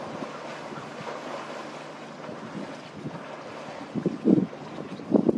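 Wind buffeting the microphone, a steady rushing noise, with a few louder low bursts near the end.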